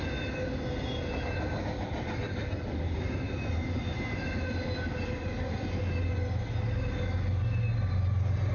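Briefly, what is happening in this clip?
Long double-stack intermodal freight train rolling past, its wheels squealing in several wavering high tones over the steady rumble of the cars.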